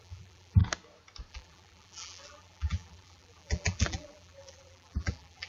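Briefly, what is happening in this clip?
Computer keyboard keystrokes and mouse clicks.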